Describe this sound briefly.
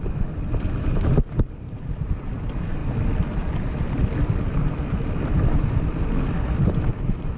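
Mountain bike riding fast down a loose gravel road: wind buffeting the camera's microphone over the steady rush of the tyres on the gravel, with short knocks and rattles of the bike over bumps.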